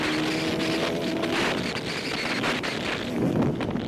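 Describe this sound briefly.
Off-road motorcycle engine running under way, heard under heavy wind buffeting on the camera microphone.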